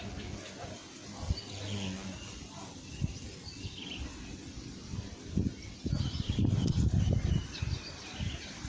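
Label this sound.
bird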